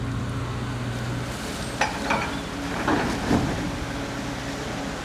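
Crawler crane's diesel engine running steadily under a hiss of water, with a few sharp knocks and a splash between about two and three and a half seconds in as its clamshell grab bucket drops into the water.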